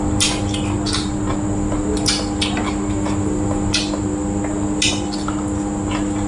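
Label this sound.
cutlery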